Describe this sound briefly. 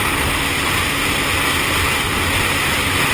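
Motorcycle cruising at a steady speed: a constant rush of wind over the camera's microphone, with the engine running steadily underneath.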